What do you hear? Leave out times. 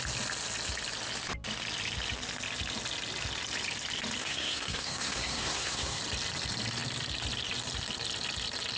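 Mackerel frying in hot oil in a nonstick pan, with a steady loud sizzle and splattering.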